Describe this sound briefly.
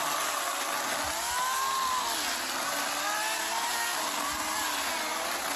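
Homelite 14-inch 9-amp electric chainsaw running and cutting through a fallen locust limb, its motor pitch sagging and recovering several times as the chain bites into the wood.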